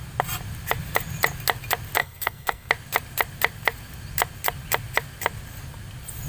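Cleaver slicing garlic cloves on a wooden chopping block: a steady run of sharp knocks, about four a second, stopping near the end.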